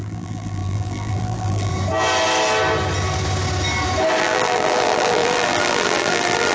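Lead CSX diesel locomotives of an intermodal train pass close by with their engines rumbling. About two seconds in, the locomotive's air horn sounds loud and is held to the end, its notes changing about four seconds in as the cab goes by.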